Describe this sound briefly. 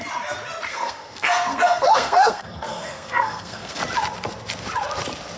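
Dogs barking in sharp, high yips.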